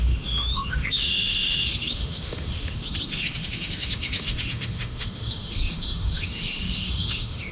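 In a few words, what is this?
songbird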